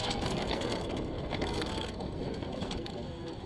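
Wind buffeting the camera microphone over a mountain bike's tyres rolling down a dirt trail, with short rattles and clicks from the bike over bumps.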